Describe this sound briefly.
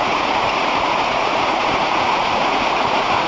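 Water gushing steadily down a rocky slope in a shallow, fast rush over stones and gravel: spring water escaping from the sierra, its rush a sign of how much is still being lost.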